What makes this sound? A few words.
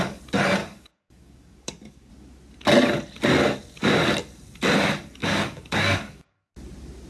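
immersion blender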